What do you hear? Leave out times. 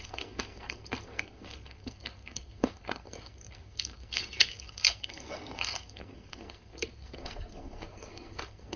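Jalebi being bitten and chewed close to the microphone: repeated crisp crunches mixed with wet chewing.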